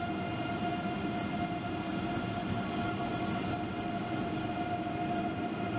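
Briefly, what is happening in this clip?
ICE 3 high-speed electric train moving slowly along the platform, a steady whine over its rolling noise.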